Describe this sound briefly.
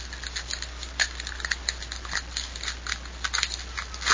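Baseball trading cards and a pack wrapper being handled: irregular crinkling and quick clicks of card edges.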